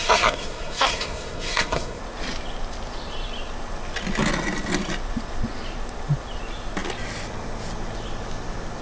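A magnesium hand float drawn a few times over freshly placed concrete, short scraping strokes about two-thirds of a second apart near the start, then faint outdoor quiet.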